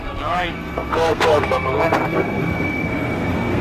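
Helicopter cabin noise: a steady high turbine whine over the running rotor, heard from inside as the air ambulance comes in to land.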